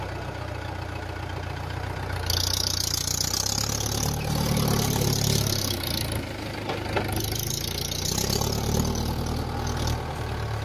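Mahindra Yuvo tractor's diesel engine running steadily while pulling a trailer through soft sand, working harder for a few seconds twice. A loud hiss comes in about two and a half seconds in and again about seven seconds in.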